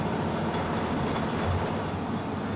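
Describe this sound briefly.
Volvo B6BLE single-deck bus's diesel engine running steadily, heard from inside the passenger saloon along with road and body noise.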